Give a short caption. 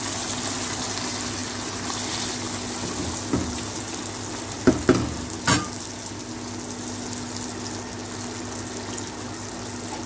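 Chicken korma gravy sizzling and bubbling in a nonstick frying pan just after the gas flame is turned off, the sizzle slowly thinning, under a steady low hum.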